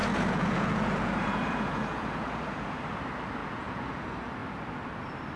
Morning ambience, sunny day.
Tech Note : Sony PCM-D100 internal microphones, XY position.
Région de Bruxelles-Capitale - Brussels Hoofdstedelijk Gewest, België / Belgique / Belgien, 11 August